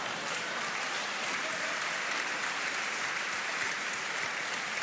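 Audience applauding steadily: many hands clapping together.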